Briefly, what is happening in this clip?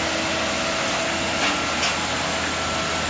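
Diesel engine of a Manitowoc 14000 crawler crane running steadily with a deep hum and faint higher whines that waver in pitch, while its rock grapple is worked over the boulder pile. A few short sharp knocks sound over it.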